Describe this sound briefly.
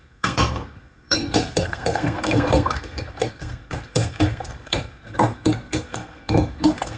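Metal fork clinking and scraping against a glass mixing bowl as chopped vegetables are stirred into raw beaten eggs, with quick runs of taps where the mixture is beaten. Small glass bowls knock against the rim as the vegetables are scraped in.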